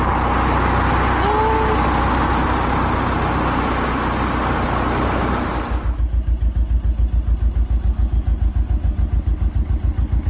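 Narrowboat diesel engine running steadily under the boat's noise. About five seconds in, the sound changes abruptly to a slow, regular chugging of several beats a second. Birds chirp high above it twice in the second half.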